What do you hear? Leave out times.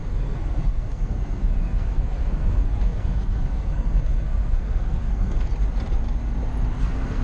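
Mazda T4000 truck's engine and drivetrain running at road speed, heard from inside the cab with tyre and road noise: a steady low rumble.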